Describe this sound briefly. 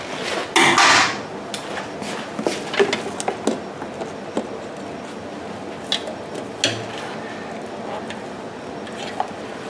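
Scattered clicks and metallic clinks of needle-nose pliers working a spring hose clamp and a small rubber fuel hose inside a generator's housing.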